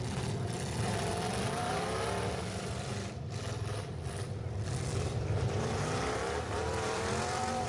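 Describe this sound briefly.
Full-size pickup truck engines revving hard in a demolition derby, pitch rising and falling again and again as the drivers throttle up to push and ram. A few sharp knocks of trucks colliding break through the engine noise.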